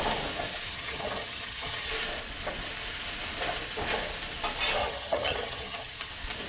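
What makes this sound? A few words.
frying pan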